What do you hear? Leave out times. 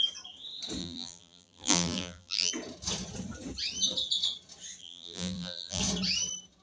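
Caged finches, European goldfinches among them, giving many short, sharp chirping calls in quick succession, with wings fluttering and small knocks of birds hopping and landing on the wire cages.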